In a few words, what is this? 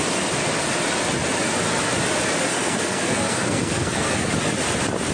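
weir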